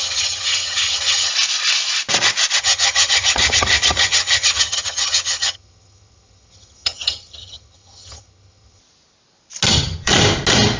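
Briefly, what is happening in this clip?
Small metal coin-mechanism parts scrubbed in a bowl of soapy water.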